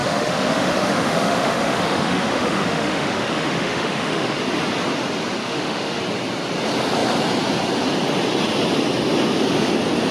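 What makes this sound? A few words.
ocean waves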